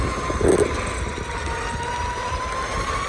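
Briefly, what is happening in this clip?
Electric unicycle's hub motor whining under load on an uphill climb, its pitch rising and falling slowly with speed. A steady low rumble of wind on the microphone runs underneath.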